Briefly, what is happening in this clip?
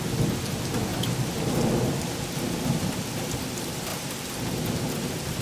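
Hailstorm: a steady hiss of rain and hail falling.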